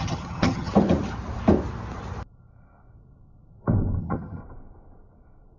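Sharp knocks and thuds from American bully dogs lunging and jumping after a flirt-pole lure around a car, three close together and then two more. The background noise cuts off suddenly about two and a half seconds in, leaving a quieter backdrop.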